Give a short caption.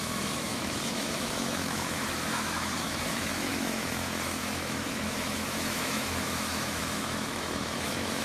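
A pack of quarter midget race cars with small Honda four-stroke engines running at speed around the oval, their engines blending into one loud, steady drone.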